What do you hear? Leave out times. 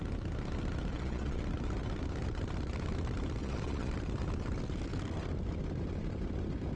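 V-twin cruiser motorcycle running at road speed, its engine mixed with steady wind and road noise on a bike-mounted camera.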